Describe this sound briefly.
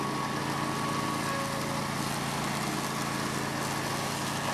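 The 14 hp Vanguard V-twin engine of an older Garden Way Troy-Bilt riding mower running steadily while its deck cuts grass.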